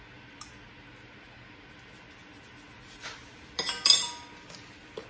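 A few sharp metallic clinks with a short ringing, about three and a half seconds in, as a metal teaspoon knocks against a stainless steel mixing bowl; a faint tick comes about half a second in.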